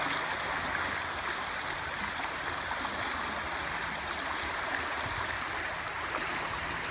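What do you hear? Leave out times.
The Stanislaus River running high and fast: a steady rush of fast water swirling over the riverbed and around a flooded tree.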